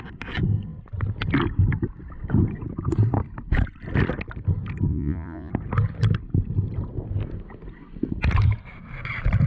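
Sea water sloshing and gurgling around an action camera as it goes under and breaks the surface, with bubbles and many irregular knocks and clicks against the camera housing.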